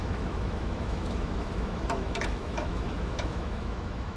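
A few short light clicks and taps from a pry bar working at the stuck timing chain cover of a Subaru 2.5 engine, over a steady background hum.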